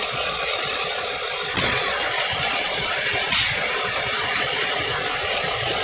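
Steady airy hiss of a hot-air rework station blowing over the board, with one sharp click about one and a half seconds in and a fainter click nearly two seconds later.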